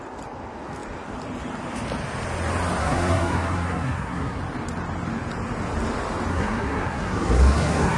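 Road traffic: cars passing close by, their tyre and engine noise swelling about two and a half seconds in and again near the end.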